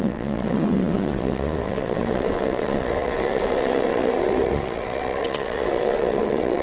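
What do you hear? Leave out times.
Riding noise from a Super73 Z1 electric bike: wind buffeting the action camera's microphone and road noise, with a wavering hum from the bike's motor.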